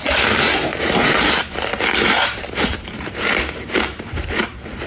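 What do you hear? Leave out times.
Thick freezer frost being scraped and crunched: many irregular crisp crunches.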